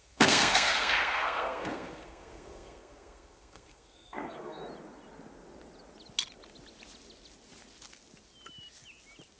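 Two rifle shots from a caribou hunt, the first very loud about half a second in and the second quieter about four seconds later, each echoing and fading out over a couple of seconds. A single sharp click follows shortly after.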